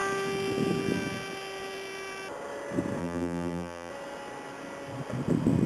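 Homemade foam delta-wing RC plane's motor and propeller whining steadily as it flies overhead. The whine drops sharply in level about two seconds in and carries on fainter.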